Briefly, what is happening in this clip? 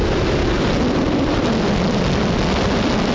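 Motorcycle engine running at road speed, its pitch rising and falling slowly with the throttle, under loud wind noise on the microphone.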